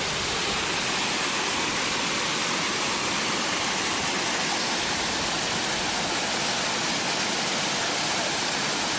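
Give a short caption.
Waterfall: a steady rush of white water pouring over rock ledges at the brink of the falls.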